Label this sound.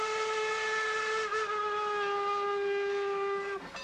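steam whistle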